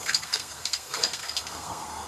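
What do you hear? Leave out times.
Aerosol spray-paint can being shaken.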